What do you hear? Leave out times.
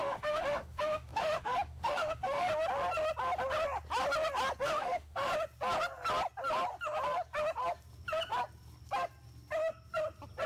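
A pack of rabbit hounds baying and yelping loudly in full cry, their voices overlapping almost without a break as they run a rabbit's scent.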